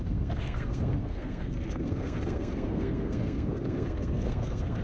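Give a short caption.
Wind buffeting the microphone and tyres rumbling over a dirt trail as a mountain bike rides downhill, with scattered brief knocks and rattles from the bike over rough ground.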